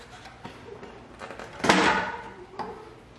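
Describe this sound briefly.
A plastic tire lever prying the last tight stretch of a Maxxis DHR II tire's bead onto a mountain-bike rim fitted with a Cush Core insert: rubber and plastic knocking and scraping.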